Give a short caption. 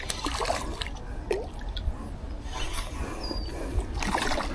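Scattered light clicks, rustles and small splashes as a small hooked trout is reeled in on light tackle and brought to the bank.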